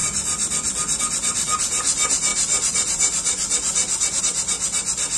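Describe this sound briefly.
Steel tanto blade rubbed back and forth on a whetstone, a steady scraping with a bright hiss and no pauses, as the blade's tip (kissaki) and yokote line are ground into shape.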